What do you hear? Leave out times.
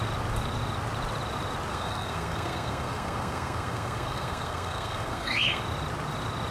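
Steady rain with a constant high, rapidly pulsing insect-like trill and a lower chorus underneath.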